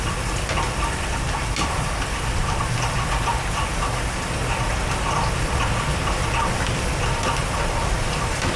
Berlin Bürknerstr., backyard window - spring rain
spring rain, drops in drain and on garbage cans, light wind, 13°C
sony pcm d50, audio technica at8022
Berlin, Germany, 21 March